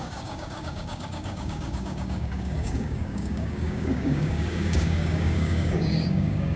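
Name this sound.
garbage truck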